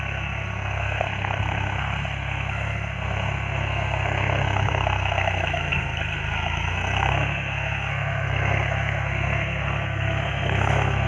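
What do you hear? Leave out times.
John Deere farm tractor's diesel engine running steadily under load while pulling a disc harrow through the soil, growing louder as the tractor comes back toward the listener.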